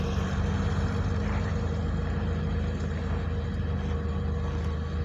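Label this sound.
van engine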